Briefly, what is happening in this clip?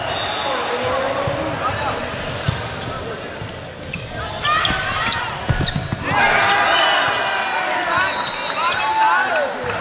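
Men's volleyball in an echoing gym.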